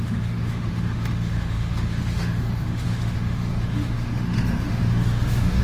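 City bus heard from inside the cabin while driving: a steady engine and road drone with faint rattles, getting somewhat louder toward the end.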